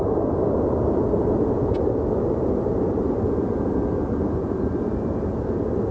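Airbus A320's twin turbofan engines at takeoff-climb power: a steady, deep jet rumble from an airliner climbing away, slowly fading.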